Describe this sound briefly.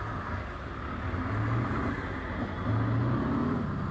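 Heavy trucks' engines running and driving along.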